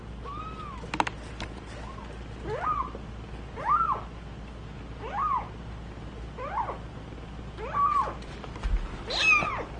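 Young kitten meowing over and over: short, high calls that rise and fall, about one a second, the loudest and shrillest near the end.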